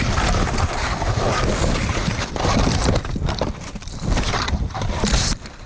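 Wind rushing over a helmet-mounted camera's microphone, mixed with the hiss and scrape of skis in snow as a skier drops a steep couloir and falls. A sharp hiss flares near the end as snow sprays over the camera.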